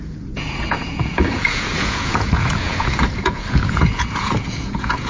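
Scattered knocks and clatter of handling on a plastic kayak deck as a smallmouth bass is laid on a measuring board, over a steady hiss that starts abruptly about half a second in.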